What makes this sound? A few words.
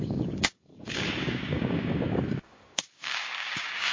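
rifle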